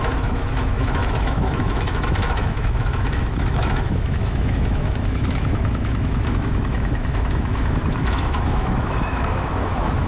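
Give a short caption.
Steady wind rush and rolling noise on a bicycle-mounted action camera's microphone while riding a rusty bike, with scattered small clicks and rattles.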